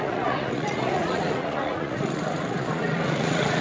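Quarter midget race car's small single-cylinder engine running, growing louder in the second half as the car comes closer, with people talking over it.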